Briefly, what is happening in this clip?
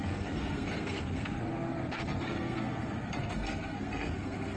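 Automated side-loader garbage truck at work.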